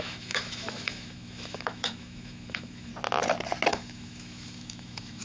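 Thin plastic cup being handled: scattered sharp clicks and taps, with a short crinkling rustle about three seconds in and a quick cluster of clicks just after.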